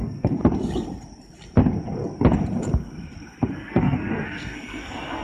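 Aerial firework shells bursting in a series of booms at irregular intervals, about seven in all, the loudest about one and a half seconds in.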